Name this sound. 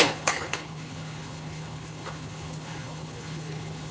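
pots and pans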